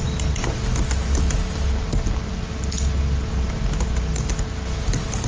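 Irregular clicking of computer keys being typed on, several clicks a second, over a steady low hum.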